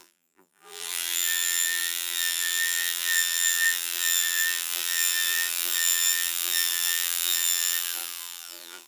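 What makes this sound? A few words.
router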